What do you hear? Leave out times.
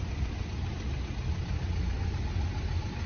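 Steady low rumble of outdoor background noise with a hiss above it and no distinct events.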